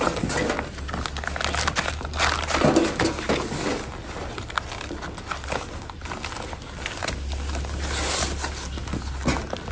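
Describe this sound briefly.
Crinkling and rustling of wrapping being handled and folded by hand as sticky rice is wrapped into packets, in a run of irregular rustles.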